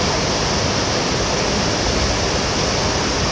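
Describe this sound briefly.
Steady rushing of water at a river dam, a constant even hiss.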